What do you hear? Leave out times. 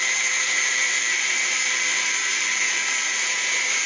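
DeWalt angle grinder with a cut-off disc starting up after a few handling clicks and cutting into a rusted steel washing-machine transmission bearing, a loud steady high whine over a hiss of grinding.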